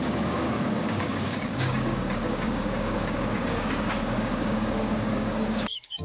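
Diesel engine of an automated side-loading garbage truck running under load while its hydraulic arm lifts and tips a wheeled trash cart, with a steady hum and a few clunks. It cuts off suddenly about five and a half seconds in.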